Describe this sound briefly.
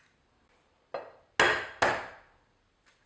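Eggs cracked against a ceramic plate, with sharp knocks and taps.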